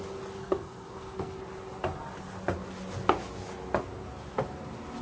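Footsteps climbing a flight of stairs: about ten even steps, roughly one every two-thirds of a second, over a steady low hum.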